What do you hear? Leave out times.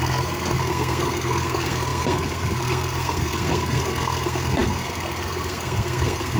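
Diesel engines of a JCB 3DX backhoe loader and an Eicher 485 tractor running steadily during mud loading.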